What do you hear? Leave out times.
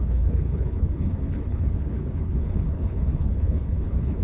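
Inside a Volvo B12BLE bus on the move: its rear-mounted six-cylinder diesel and drivetrain run with a steady low rumble over road noise.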